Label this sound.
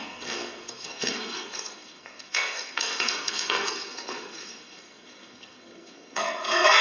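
tile cutter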